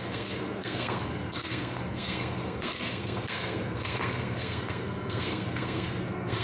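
A hand mixing chopped boiled potato, onion, tomato and coriander with chutney in a stainless steel plate: soft squishing, rustling strokes about twice a second, over a faint steady hum.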